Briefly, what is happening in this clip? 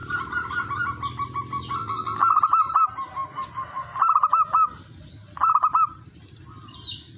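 Male zebra dove cooing: repeated phrases of fast, rippling trilled coos, some ending on a lower held note, with pauses between phrases.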